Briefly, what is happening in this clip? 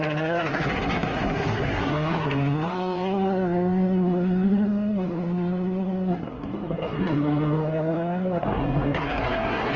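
Rally cars running flat out on a gravel stage, one after another. Their engines climb in pitch and drop back over and over as the drivers change gear and lift for the bends, with loose gravel noise under the tyres.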